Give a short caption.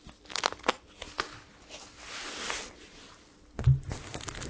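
Cloth pads rubbed, squeezed and scrunched against a condenser microphone's metal grille, making close, scratchy crinkling strokes.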